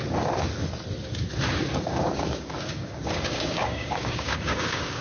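Dry clumps of grainy red dirt crunching and crackling as they are crushed and crumbled between the hands, with grains trickling and pattering back into the loose dirt.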